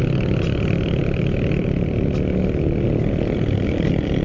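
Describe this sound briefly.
Motorcycle engine running steadily at cruising speed, heard from the moving bike, with an even, unchanging note throughout.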